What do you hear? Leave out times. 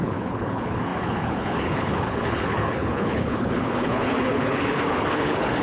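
Electric street trams, including an MTV-82 museum tram, running on street track through an intersection among passing car traffic.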